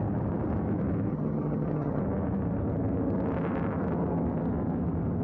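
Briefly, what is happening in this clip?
F-35 fighter jet engine roaring loudly and steadily overhead.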